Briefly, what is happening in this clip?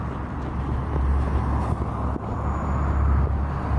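Road traffic on a wide city street: a steady rumble of car engines and tyres that swells a few times as vehicles go by.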